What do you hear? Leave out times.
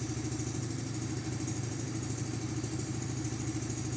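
A Wels 125 children's ATV's single-cylinder four-stroke engine, just started, idles steadily to circulate its fresh oil after an oil change.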